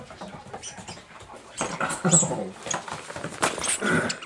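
A puppy playing on a hard floor: claws clicking and scrabbling, with faint high squeaks and two short voice-like sounds about two and four seconds in.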